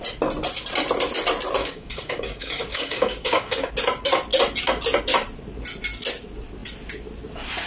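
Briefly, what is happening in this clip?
Wire whisk clicking and scraping rapidly against a small bowl, mixing ground achi thickener with water.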